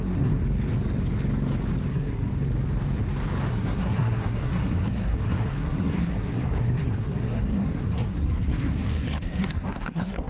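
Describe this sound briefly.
A small engine running steadily with a loud, low drone, with scattered knocks and clatter over it.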